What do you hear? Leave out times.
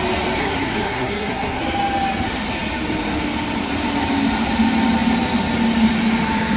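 Berlin S-Bahn class 481/482 electric train rolling in with a steady rumble, its electric drive whine falling in pitch as a stack of tones as it brakes to a halt. After a short lull the whine rises again in pitch as it pulls away.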